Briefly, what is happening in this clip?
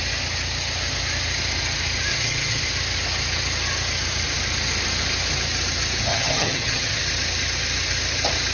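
Hyundai 5-ton dump truck's diesel engine running steadily at idle, its tipper bed raised after dumping soil and starting to lower.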